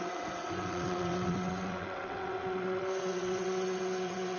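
Steady mechanical running of the 2019 Ram 5500 rollback tow truck, whose engine is the 6.7 Cummins diesel: an even whine holding one pitch over a hiss, and the hiss thins out for about a second, two seconds in.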